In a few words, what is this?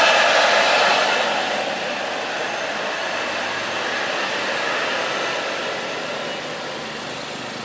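bus engine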